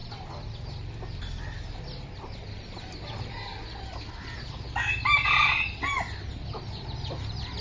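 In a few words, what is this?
rooster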